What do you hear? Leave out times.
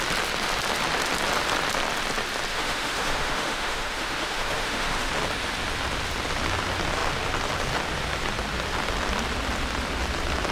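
Heavy rain falling, a steady dense patter of drops.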